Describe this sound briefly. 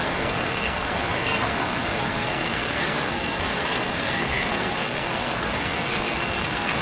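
Steady outdoor background noise.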